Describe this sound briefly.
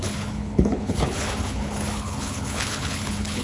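Plastic packaging rustling and crinkling as it is handled.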